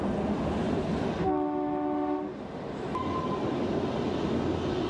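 A Kalka–Shimla toy train running along the track, heard from aboard a coach, with a steady rolling rumble. A little over a second in, the train's horn sounds once, a chord lasting about a second.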